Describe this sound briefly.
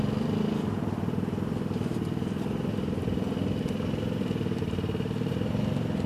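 A motor running steadily in the background, a low even drone.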